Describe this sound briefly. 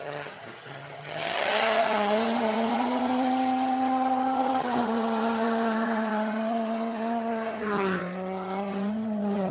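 Rally cars driven hard on a gravel stage. First a Mitsubishi Lancer Evolution rally car passes with its engine revving up and down.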